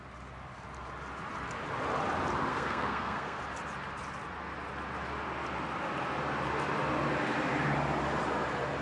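A motor vehicle passing, its engine hum and road noise swelling up and fading, with a second swell near the end.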